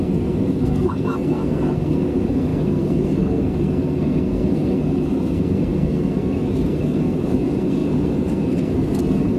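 Jet airliner's engines at taxi power heard from inside the passenger cabin: a steady low hum with a faint high whine over it.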